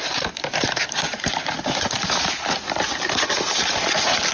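Small cardboard box being pried and torn open by hand: scattered sharp crackles and the crinkling of packaging.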